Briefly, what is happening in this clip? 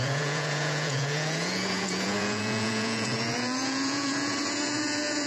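Electric blender motor churning cream for butter.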